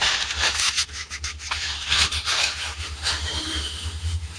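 Paper napkin rustling and scraping close to the microphone, in a series of short scratchy bursts that ease off in the second half.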